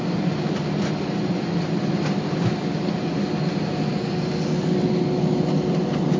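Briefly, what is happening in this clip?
Steady cabin noise inside an Airbus A320 taxiing after landing: a constant low drone from the engines at idle and the air-conditioning, with a couple of steady held tones over it.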